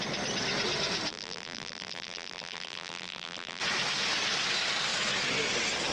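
American Flyer S-gauge model freight train running past on the layout track, with a fast, even hissing pulse many times a second.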